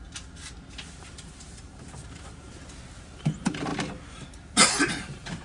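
A fridge-freezer door being handled, with a few brief knocks and rustles over a quiet room background. The loudest is a short sharp sound about a second before the end.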